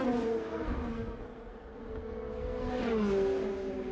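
IndyCar 2.2-litre twin-turbo V6 engines passing a trackside microphone at speed, a high-pitched whine that drops in pitch as a car goes by at the start and drops again about three seconds in as another passes.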